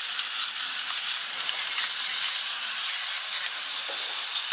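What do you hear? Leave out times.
Skirt steak sizzling steadily in skillets over a log fire, with scattered short pops.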